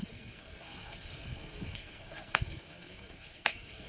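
Wind buffeting the microphone over a small open fire of leaves and sticks burning under a pot of roasting cashew nuts, with a steady hiss. Two sharp pops, about a second apart, stand out near the end.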